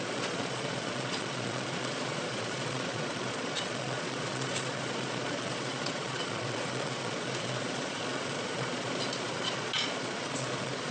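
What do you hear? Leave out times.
Paddu dumplings sizzling in oil in a cast-iron paddu pan, over a steady low hum.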